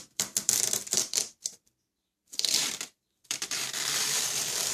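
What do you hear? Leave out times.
Adhesive tape ripped off a microwave oven's casing in a series of short strips, one after another with pauses between.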